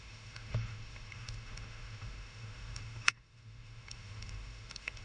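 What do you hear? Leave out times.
Low wind rumble on the camera microphone, with footsteps and handling knocks from walking with the camera.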